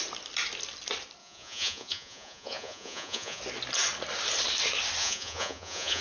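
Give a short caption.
Close-up eating sounds of fufu with slimy ogbono soup eaten by hand: wet chewing, lip smacks and finger sucking, with scattered sharp smacks.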